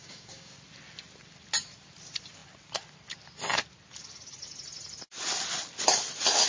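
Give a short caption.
A few scattered clicks and clinks of steel dishware.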